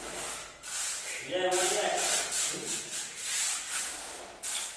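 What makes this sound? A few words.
trowel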